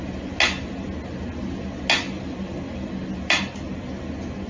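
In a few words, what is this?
metronome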